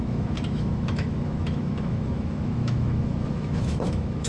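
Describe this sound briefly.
Scattered metal clinks and knocks of a hand tool on the rear shock's spring adjuster as the spring is set stiffer.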